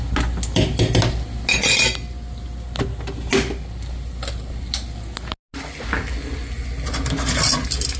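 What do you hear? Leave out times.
Metal tongs clinking and scraping against a frying pan, in scattered sharp clicks, while chicken skin fries with a faint sizzle.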